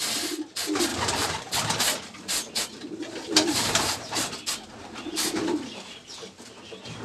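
Repeated short hissing bursts from an aerosol insecticide can sprayed onto a pigeon's spread wing to kill pigeon flies, with pigeons cooing in between.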